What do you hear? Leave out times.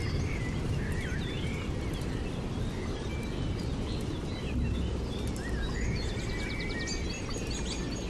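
Songbirds chirping and trilling over a steady low rushing background.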